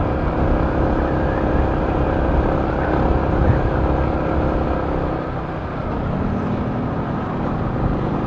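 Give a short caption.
Yamaha Sniper 155 VVA's single-cylinder engine running while the motorcycle is ridden, with steady road and wind noise.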